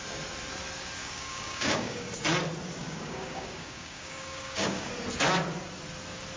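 Sharp bangs from work fastening sheathing panels to wall framing. They come in pairs about half a second apart, three pairs roughly two and a half seconds apart, over a steady background hum.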